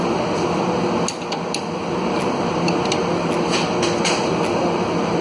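Metal spanner working a fastener on a rear brake caliper as it is tightened: a few sharp metallic ticks and clicks over a steady background hum.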